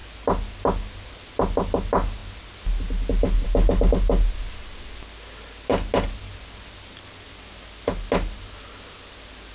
Sound effects > Other
knocking table used in a card game video